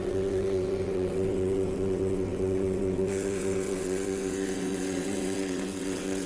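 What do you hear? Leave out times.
Spindle moulder's 4-inch cutter block starting up and running at speed with a steady hum.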